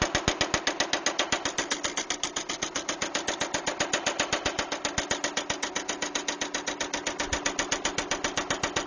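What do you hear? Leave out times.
Baileigh MH-19 variable-speed power hammer striking a sheet of 16-gauge mild steel between its dies.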